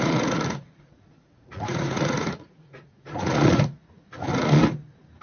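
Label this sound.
sewing machine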